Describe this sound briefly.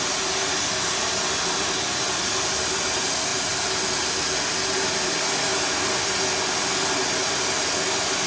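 Oxy-fuel gas torch flame running with a steady hiss, playing on a front coil spring to heat it cherry red so the spring softens, collapses and loses its tension.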